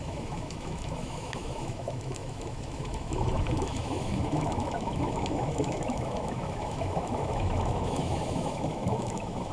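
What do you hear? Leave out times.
Muffled underwater water noise picked up by a camera in its waterproof housing: a steady low rush with a few faint clicks.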